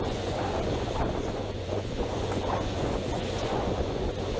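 Wind buffeting the microphone on a pontoon boat under way, over a steady low hum from its outboard motor and the rush of water along the hull.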